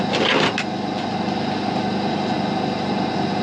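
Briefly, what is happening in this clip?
Sauce being emptied out of a jar over a pan of stuffed shells: a handful of short knocks and clinks of jar and utensil against the pan.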